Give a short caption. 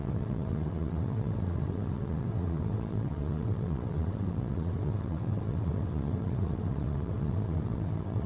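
Steady cabin noise inside an Embraer ERJ-170 airliner in flight: a low rumble of airflow and its two GE CF34-8E turbofan engines, with a faint steady whine.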